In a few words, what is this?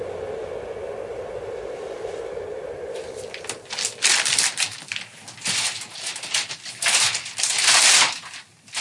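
kitchen handling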